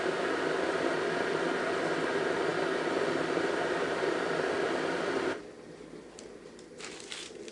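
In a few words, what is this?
background noise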